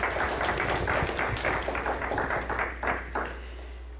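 Congregation applauding, many hands clapping at once, the clapping thinning out and dying away about three and a half seconds in.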